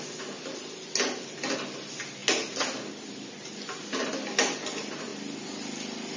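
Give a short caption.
Wire spider strainer and metal tongs clinking and knocking against a wok, again and again, as fried tilapia pieces are lifted out of the hot oil, over a steady background hiss.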